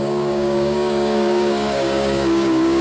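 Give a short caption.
Square-body Chevrolet 4x4 pull truck's engine at full throttle dragging a pulling sled.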